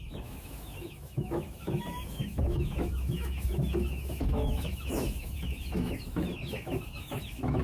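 A flock of Cornish cross chicks peeping constantly, many short high chirps overlapping, with a few dull thumps mixed in.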